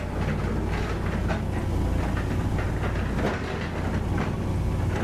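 Bomag BW 138 AD tandem drum roller running as it rolls along, its diesel engine giving a steady low drone with irregular metallic clatter and rattling from the machine over it.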